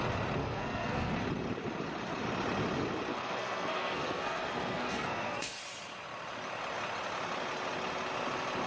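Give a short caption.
International DT466 7.2 L straight-six turbo diesel of a 2005 International 4300 truck running steadily.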